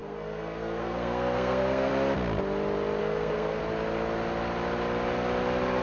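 Audi RS5's 4.2-litre V8 accelerating hard, its note rising steadily, with one quick upshift about two and a half seconds in before it climbs again. The engine sound cuts off abruptly about six seconds in, leaving a much quieter steady sound.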